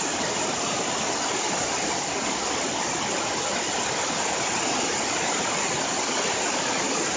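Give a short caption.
Waterfall cascade: white water rushing over rock ledges close to the microphone, a loud, steady, unbroken noise.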